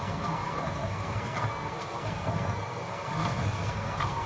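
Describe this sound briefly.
Lex 1000 optical lens edger running its cutting cycle on a polycarbonate lens: a steady machine hum with a low rumble that rises and falls as the lens turns against the cutting wheel.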